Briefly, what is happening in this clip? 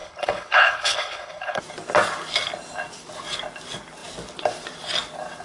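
Wooden spoon stirring cooked lentils and flour in a ceramic bowl: irregular scrapes and knocks of the spoon against the bowl.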